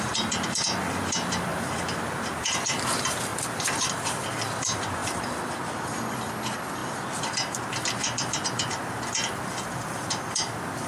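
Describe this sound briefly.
A hand ratchet clicks in short runs as the bolts of a front wheel bearing hub assembly are drawn in to seat it in the Dana 60 steering knuckle, with scattered metal clinks of tools. A low steady hum joins in during the later part.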